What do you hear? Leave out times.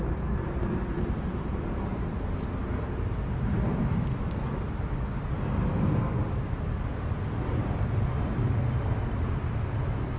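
Steady low rumble of a car moving slowly, road and tyre noise.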